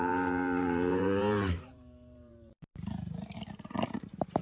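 Tiger vocalising through a wide yawn: one loud call of about two seconds with a wavering pitch that breaks off and trails into a fainter steady tone. After a short gap, a lower rough rumbling follows, with a few sharp clicks.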